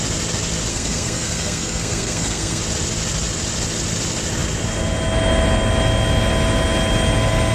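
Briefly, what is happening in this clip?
Steady engine and road noise from a running vehicle.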